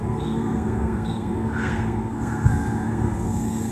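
Two short, high bird notes in the first second and a half, then fainter, longer calls in the middle, over a steady low hum.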